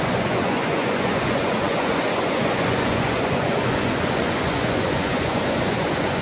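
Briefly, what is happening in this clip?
Låtefoss twin waterfall: a steady, even rush of heavy falling water.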